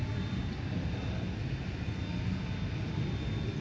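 Steady low rumble of a large mall's indoor background noise, with a faint thin high tone over it.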